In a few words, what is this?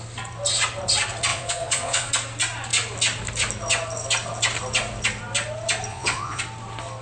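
puppy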